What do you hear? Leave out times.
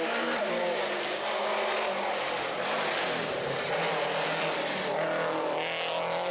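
Subaru Impreza hillclimb car's engine at high revs as it drives past under full attack. The pitch rises and falls through throttle lifts and gear changes.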